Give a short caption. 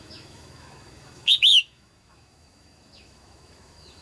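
Female red-whiskered bulbul giving five short, loud calls at uneven intervals, each a quick warbling phrase, over a faint steady high-pitched tone.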